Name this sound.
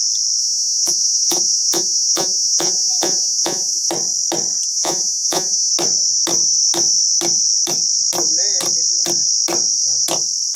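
hammer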